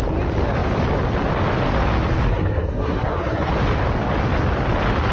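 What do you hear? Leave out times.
Steady wind noise rushing and rumbling over the microphone of a rider moving along on an electric unicycle. It is loudest in the low end and has no breaks.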